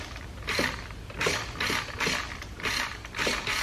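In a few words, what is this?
servo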